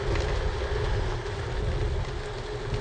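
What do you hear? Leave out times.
Riding noise from an e-bike on the move: a low rumble with a steady hum under it and scattered clicks and rattles.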